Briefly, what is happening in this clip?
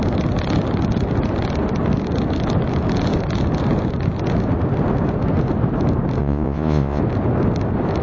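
Steady wind rush and road rumble from a bicycle riding at speed, with wind buffeting the action camera's microphone.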